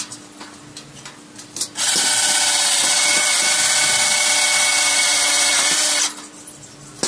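Power drill running steadily for about four seconds, driving into the steel angle of a greenhouse frame, followed by a few sharp knocks and clicks.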